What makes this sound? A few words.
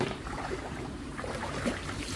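water splashing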